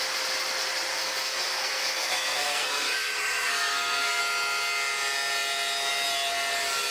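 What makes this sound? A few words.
angle grinder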